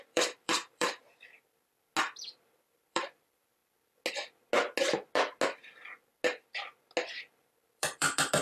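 Plastic mixing bowl and spoon knocking and scraping against a metal saucepan as grated carrot is tipped out: a run of short, sharp taps in clusters, with brief pauses, and a quick flurry of knocks near the end.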